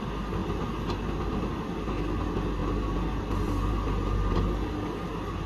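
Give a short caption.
JCB backhoe loader's diesel engine running under load while the machine digs and moves. The engine note swells and eases with the work.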